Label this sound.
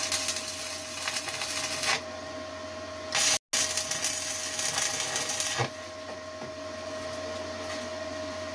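arc welder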